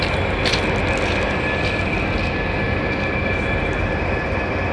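Diesel locomotive engine running steadily, a low even hum with a constant high-pitched whine over it.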